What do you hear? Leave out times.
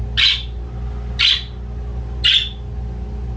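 Budgerigars chirping.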